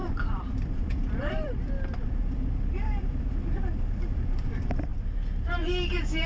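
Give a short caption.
Minibus engine and road noise heard inside the cabin while driving, a steady low rumble.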